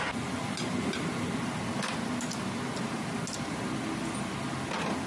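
Metal lathe holding a cast piston blank in its four-jaw chuck. A hiss cuts off just after the start as the spinning chuck stops. Then come scattered light metallic clicks and knocks from hand tools and fittings on the lathe over a steady low hum, with two louder knocks about two seconds in and near the end.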